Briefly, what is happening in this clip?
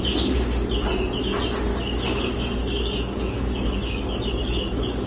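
Continuous high chirping, many short notes in quick irregular clusters at one steady pitch, over a low steady hum.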